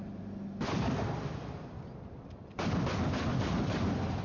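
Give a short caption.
Towed twin-barrel anti-aircraft guns firing in rapid automatic bursts.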